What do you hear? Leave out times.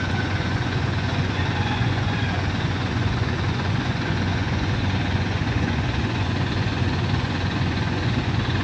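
Boom truck's engine running steadily while its hydraulic crane lowers a marble slab: a constant, even mechanical noise.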